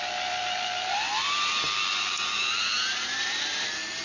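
Radio-controlled Protech Cessna 400 seaplane model's motor and propeller whining as the throttle is opened for a take-off run across the water, the pitch rising in steps about a second and two seconds in.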